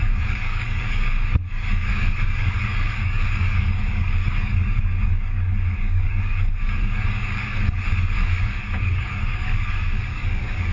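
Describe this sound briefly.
Acura Integra Type R's 1.8-litre VTEC four-cylinder engine running steadily as the car is driven on a dirt rallycross course, with wind noise on the microphone.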